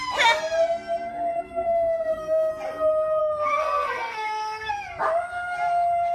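A husky-type dog howling in two long, steady notes, the second beginning about four and a half seconds in.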